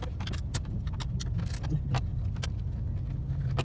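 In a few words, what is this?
car parts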